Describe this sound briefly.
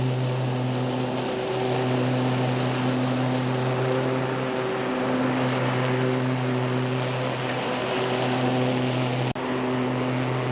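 Cub Cadet Ultima ZT1 50 zero-turn mower running steadily with its blades engaged, mulching and blowing dry leaves out of the side discharge.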